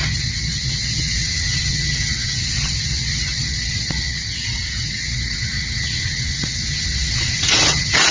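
Steady high-pitched hiss of the forest background. About seven and a half seconds in, dry leaf litter crackles in a quick cluster as a hand digs into it.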